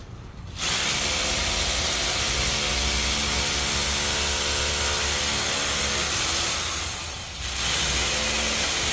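Power drill drilling into a concrete floor, running steadily from about half a second in. It eases off briefly near the end, then starts again.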